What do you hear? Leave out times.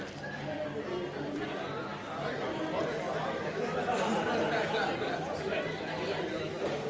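Indistinct background chatter of many people talking at once in a large room, steady throughout.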